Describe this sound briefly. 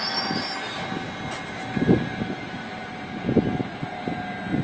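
Greater Anglia Stadler FLIRT electric multiple unit passing close along the platform.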